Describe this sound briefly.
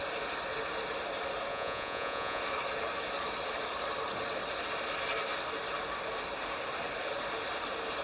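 Bulleid Pacific steam locomotive Braunton standing with its train, giving off a steady hiss of steam.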